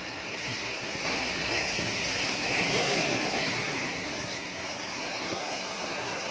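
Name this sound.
sea waves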